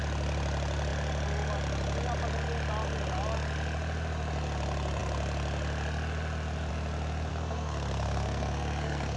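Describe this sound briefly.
Diesel engine of a New Holland 6510 tractor running steadily while it pulls a field implement through soil, heard close up from the operator's seat as a continuous deep drone.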